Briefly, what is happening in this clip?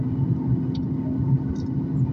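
Cabin noise inside a Boeing 737 MAX 9 on its landing approach: a steady low rumble of airflow and its CFM LEAP-1B turbofan engines, with a faint steady hum under it.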